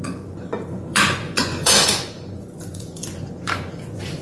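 Metal cutlery clinking and clattering against a ceramic plate as a knife and fork are handled and set down: a handful of sharp clinks, the loudest about two seconds in.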